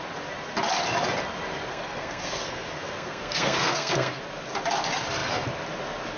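Glowing wood embers shovelled from the fire and tipped onto a pot's metal lid, several shovelfuls, each a brief scraping, crackling clatter: live coals heaped on top of a sealed pot for dum cooking.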